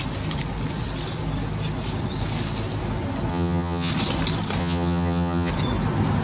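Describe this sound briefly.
Outdoor ambience: scattered light rustles and crackles of dry leaves.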